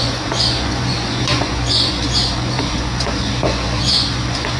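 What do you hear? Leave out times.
Wet herb-and-garlic seasoning paste being scraped from a plastic bowl into a plastic jar: faint, irregular clicks, taps and small scrapes, over a steady low hum.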